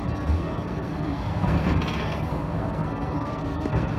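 Tram running along the street, heard from inside the passenger saloon: a steady low rumble of wheels on rail and running gear that swells briefly a few times.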